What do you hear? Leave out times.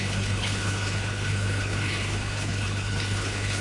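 Steady low hum with a faint steady high tone above it, and two soft clicks.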